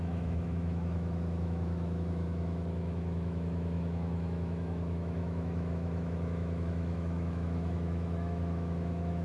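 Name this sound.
tractor engine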